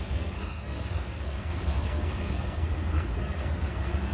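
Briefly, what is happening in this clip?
CSX grain train's freight cars rolling past, with a heavy rumble, rapid clickety-clack of wheels over rail joints and some wheel squeal.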